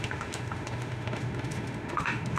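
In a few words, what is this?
packaging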